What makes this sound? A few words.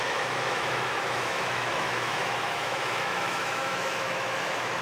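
diesel locomotive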